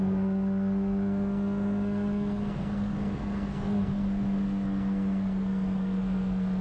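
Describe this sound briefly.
Honda K24 four-cylinder engine in a Civic Si coupe, heard from inside the cabin and pulling hard under acceleration.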